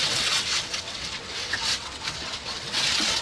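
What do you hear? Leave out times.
Light, scattered taps and rustles as newborn goat kids move about on straw bedding.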